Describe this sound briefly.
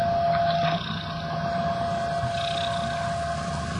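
Mother cat purring steadily as she nurses her kittens, a low continuous rumble, with a thin steady hum above it.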